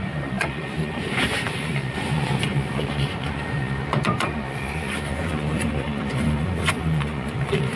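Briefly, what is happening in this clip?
Steady low hum of a stationary car heard from inside the cabin, with scattered sharp clicks and rustling as a wallet and banknotes are handled.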